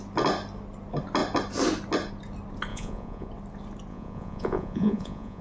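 Eating at a table with the hands: a scattering of short wet smacks and clicks from chewing and lips, with light taps of fingers and food against plates, over a faint steady hum.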